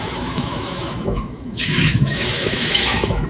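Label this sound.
running water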